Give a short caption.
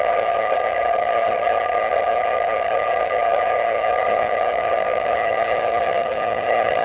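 O-gauge model passenger train running on three-rail track: a steady electric hum and whine from the running train, with a few light clicks as the wheels roll over the rail joints.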